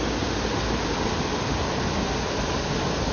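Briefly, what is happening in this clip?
Fast mountain river rushing steadily, a constant full-range wash of water.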